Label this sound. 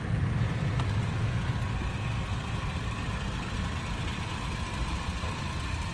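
car engine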